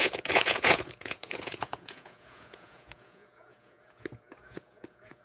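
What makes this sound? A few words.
card pack wrapper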